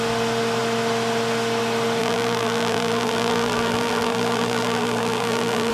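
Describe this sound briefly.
Steady electrical hum of a running kitchen appliance motor, with a faint hiss under it and a few soft brief knocks.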